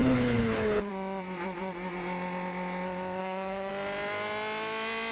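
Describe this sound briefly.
Race car engine heard from on board: it holds steady raised revs.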